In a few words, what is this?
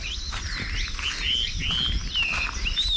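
animal calls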